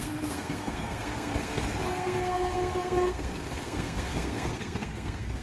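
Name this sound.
train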